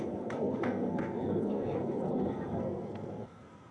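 Wind buffeting the camera's microphone: a loud low rumble that cuts off abruptly about three and a half seconds in. Several sharp clicks sound in the first two seconds.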